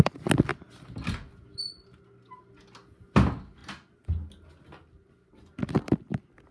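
Knocks and bumps of closet and cupboard doors and household things being handled: several sharp knocks with quiet gaps between, mixed with the rubbing of a phone being carried and moved about.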